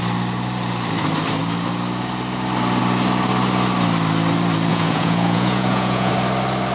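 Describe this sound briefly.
Small compact tractor's engine running under load while it tills with a rear rotary tiller.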